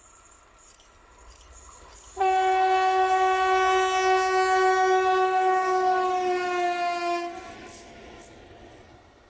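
A single long horn blast, about five seconds, from a Ludmilla-type (DB class 232 family) diesel locomotive sounded as a greeting; its pitch sags slightly as the locomotive passes, after which the locomotive's running noise fades away.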